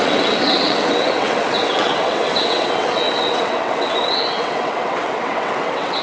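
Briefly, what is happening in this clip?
Yellow Seibu Railway electric commuter train pulling out and accelerating away: a whine from the traction motors rises in pitch over the wheel and track noise, which slowly fades as the train draws off.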